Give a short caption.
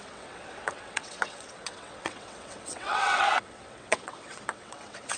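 Table tennis ball clicking off the rackets and the table in rallies, one sharp tick at a time at an uneven pace, over a low murmur of hall ambience.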